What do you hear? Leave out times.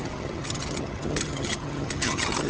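Light metallic clicks and clinks of a brass Trangia spirit burner and cook kit being handled, over a steady low rumble.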